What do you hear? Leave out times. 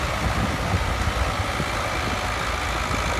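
Caterpillar 424B backhoe loader's diesel engine running steadily under load while its backhoe digs a trench, with a few brief knocks.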